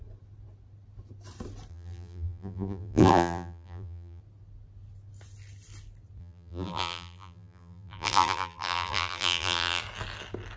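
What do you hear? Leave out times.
Hollow toy figures handled close to the microphone.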